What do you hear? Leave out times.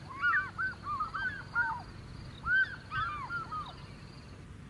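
Birds calling at the water's edge.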